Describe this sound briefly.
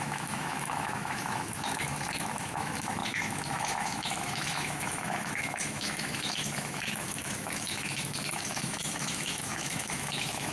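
Masala-coated sardines shallow-frying in hot cooking oil with curry leaves in a wok: a steady sizzle with frequent small pops and crackles.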